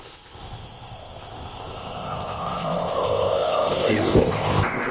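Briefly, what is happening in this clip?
TM 80 two-stroke dirt bike engine revving up and down as it is ridden.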